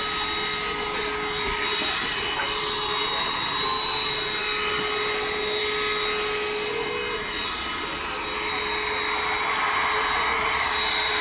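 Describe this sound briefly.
Cordless handheld mini vacuum cleaner running steadily: a constant high motor whine over an airy hiss.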